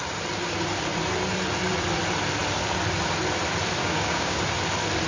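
Steady low hiss of onion, tomato and capsicum cooking in a yogurt and spice gravy in a kadhai.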